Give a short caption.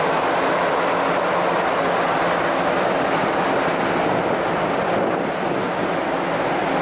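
Water rushing steadily along the hull of a moving ferry, mixed with wind on the open deck and a faint low hum underneath.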